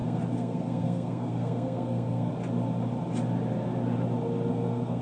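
Steady low mechanical hum, with a few faint, sharp crinkles and ticks as a tea bag is pulled out of its wrapper by hand.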